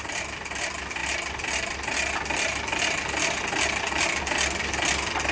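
Sport-fishing boat's engine running steadily at trolling speed under a fast, even clicking of about five a second that grows slowly louder: a big-game trolling reel's ratchet clicker as line pays out to a strike.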